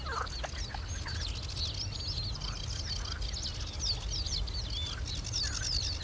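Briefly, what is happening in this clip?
Small songbirds singing in a reedbed.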